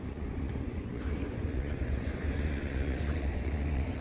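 Wind buffeting the microphone outdoors: a steady low rumble with a faint hiss above it.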